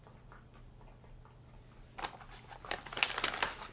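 Thin clear plastic lure bag crinkling as it is handled, starting about halfway in as a run of quick crackles after a quiet start.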